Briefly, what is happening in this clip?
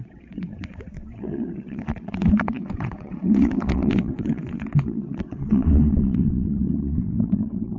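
Muffled underwater noise from a phone microphone submerged in water: gurgling and sloshing with many sharp knocks and clicks, the sound dull and low.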